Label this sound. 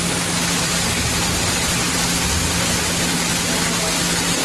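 rushing noise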